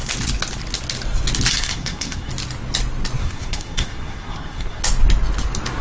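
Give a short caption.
Foil trading-card packs crinkling and tearing open as they are handled, with cards flicked and shuffled: an irregular run of clicks and crackles.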